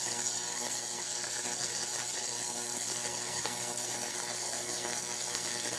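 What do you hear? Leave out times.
Stick-welding arc crackling and hissing steadily as a Hobart Nomacast cast-iron electrode is run, DC electrode positive at a little over 120 amps, on a cast iron bell housing.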